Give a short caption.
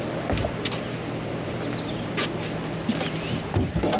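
A steady low mechanical hum under a few isolated clicks and knocks.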